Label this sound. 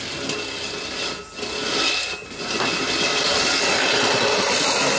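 lawn mower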